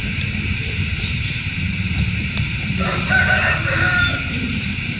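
A rooster crows faintly about three seconds in. Before it comes a quick run of high, repeated chirps.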